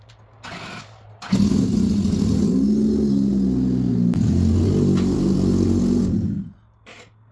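Honda Civic driving close past with its engine running, loud for about five seconds with the engine note shifting in pitch, then dropping away suddenly as it stops.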